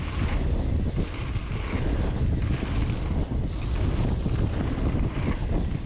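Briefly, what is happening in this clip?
Wind buffeting the microphone and knobby mountain-bike tyres rolling fast over a dirt trail during a descent: a loud, steady rushing noise that swells and dips a little with the terrain.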